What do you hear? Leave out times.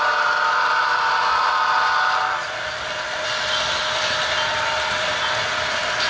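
Model diesel locomotive's sound-decoder horn sounding a multi-note chord in blasts for a grade crossing.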